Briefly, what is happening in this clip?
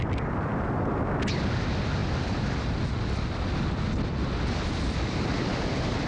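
Wind buffeting the microphone of a camera in a moving car, a loud constant rumble.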